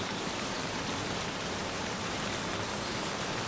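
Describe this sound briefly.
Steady rain falling, a dense even patter of drops.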